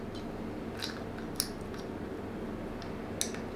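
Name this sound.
weapon light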